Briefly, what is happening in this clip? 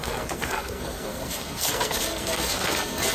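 Busy shop ambience: background voices, and a paper shopping bag rustling as it is lifted and carried.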